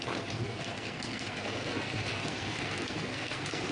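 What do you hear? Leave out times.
H0-scale model freight train, pulled by two ÖBB electric locomotives, running along the layout track.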